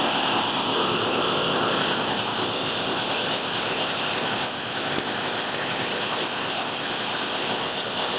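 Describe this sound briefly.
Whitewater river rapids rushing over rocks: a steady, even rush of water with no break.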